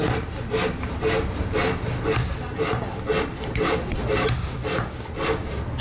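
Rhythmic blade strokes on a wooden chopping block, about three a second, as meat and bone are worked at a butcher's stall.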